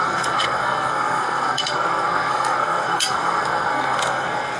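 Eating utensil clinking against a ceramic dinner plate as food is scooped up: several light clinks, a quick double one near two seconds in and the loudest just past three seconds, over a steady background hum.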